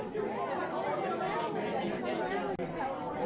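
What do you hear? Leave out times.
Many voices chattering over one another in a steady babble: a noisy class talking among themselves.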